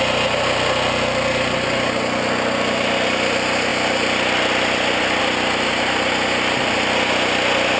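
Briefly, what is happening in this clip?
Dual-fuel portable generator's engine running steadily with an even hum.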